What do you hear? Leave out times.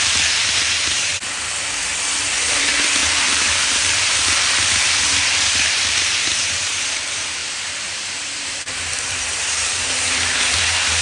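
An N scale Kato Amfleet train running on plastic Unitrack, its wheels rolling with a steady hiss over a faint low motor hum. The sound swells and fades as the train passes again and again, with abrupt jumps where the footage is cut.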